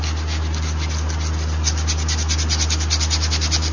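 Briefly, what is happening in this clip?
Sandpaper rubbed quickly back and forth on a brake pad, a fast, even scratchy rasp.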